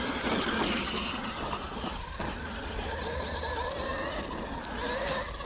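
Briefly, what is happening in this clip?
Traxxas Maxx 4S electric RC monster truck driving and drifting: its motor whine repeatedly rises and falls in pitch with the throttle.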